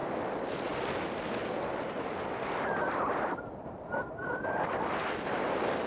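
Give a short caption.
Steady rushing wind buffeting the microphone of a camera carried on a paraglider in flight. A few faint, brief whistling glides sound over it.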